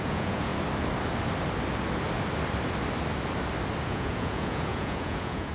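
Niagara River rapids rushing: a steady, dense sound of whitewater tumbling over the riverbed.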